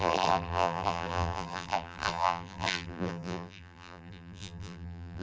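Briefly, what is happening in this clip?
Hands handling short wires, connectors and a plastic floppy-drive emulator: scattered clicks and rustling.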